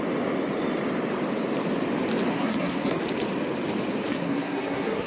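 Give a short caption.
Sea surf washing over a rocky reef shelf.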